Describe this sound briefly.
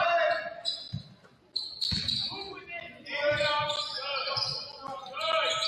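Basketball bouncing on a hardwood gym floor during live play, with players and spectators shouting and chattering in a large gym hall.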